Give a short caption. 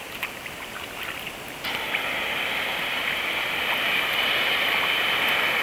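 Sea water lapping and splashing around a waterproof camera at the surface in the surf, with small drips ticking on the housing.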